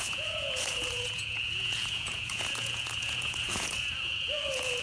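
Footsteps crunching through dry leaves and twigs, with a hunting hound baying faintly twice, each a drawn-out howl that falls slightly in pitch. A steady high-pitched chorus runs underneath.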